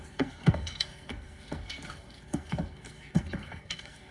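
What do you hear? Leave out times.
Hands turning and patting a ball of oiled pizza dough in a metal mixing bowl.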